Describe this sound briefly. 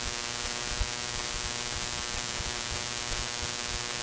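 Steady electrical hum with many overtones, unchanging in pitch and level, over faint hiss.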